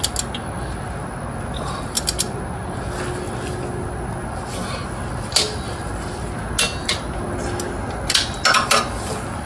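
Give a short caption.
Hand-tool work: a socket ratchet clicking in short quick runs, among scattered sharp clinks and knocks of tools and parts.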